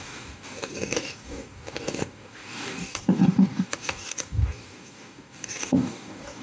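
Hand metal shears cutting through thick rubber conveyor belt: a series of faint snips and crunches as the blades close, with the sharpest click about five and a half seconds in.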